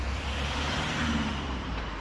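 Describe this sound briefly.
Road traffic: a vehicle engine running steadily under an even wash of tyre and traffic noise.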